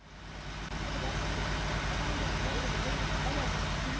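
Fire truck's diesel engine running at a steady idle, a low even throb, fading in over the first second, with faint voices of people in the background.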